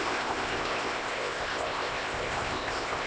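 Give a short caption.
Shallow stream running over rocks, a steady rush of water.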